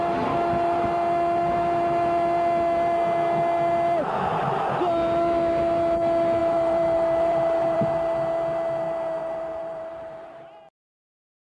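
A Spanish-language football commentator's long held shout of "gol" on one steady pitch, breaking for a breath a little past three and a half seconds in, then held again for about six more seconds while fading, over crowd noise. The sound cuts off to silence about ten and a half seconds in.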